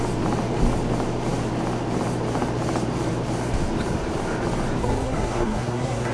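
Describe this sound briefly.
Treadmill running under a jogger: a steady motor hum and rushing belt noise, with regular footfalls on the deck.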